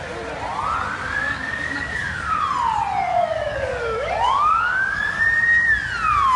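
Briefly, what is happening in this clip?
Police car siren wailing in slow, even sweeps.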